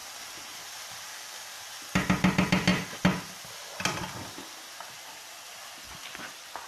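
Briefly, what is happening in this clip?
Grated onions and spices frying in oil in a non-stick pan with a steady sizzle, while a wooden spoon stirs and scrapes the pan with scattered light knocks.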